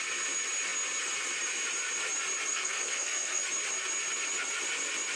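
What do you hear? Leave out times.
Ajnur 1200-watt mixer grinder running at full speed, grinding bhorta paste in its stainless-steel jar: a steady loud motor whir.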